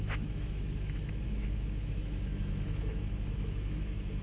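Mini excavator's diesel engine running steadily under load as the arm and bucket work, with one short sharp click about half a second in.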